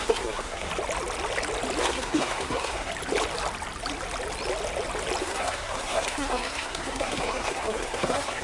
Clérey, France - Seine river in Clerey village
The Seine river is now large and alive, 140 km after the spring. This of fish river is very endearing, clear water, beautiful green trees. It's a bucolic place.